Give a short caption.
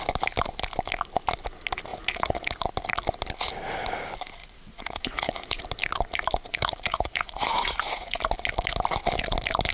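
Close-up mouth sounds made through a cardboard toilet paper roll held against the microphone: dense, rapid mouth clicks.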